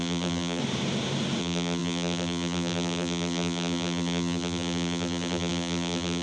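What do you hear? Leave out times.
Belt-driven axial fans of a fin-fan air-cooled heat exchanger running steadily on test: a constant rush of moving air with a steady low hum underneath.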